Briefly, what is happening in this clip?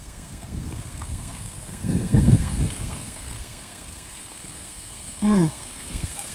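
Grasshoppers chirring.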